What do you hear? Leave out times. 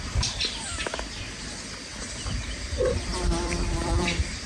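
A flying insect buzzing faintly on and off, among scattered light clicks and rustles.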